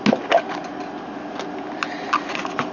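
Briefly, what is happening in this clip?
Light clicks and taps from toys and packaging being handled at a table.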